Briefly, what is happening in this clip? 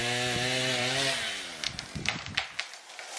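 Husqvarna 435 two-stroke chainsaw running steadily at full throttle through a tree's trunk.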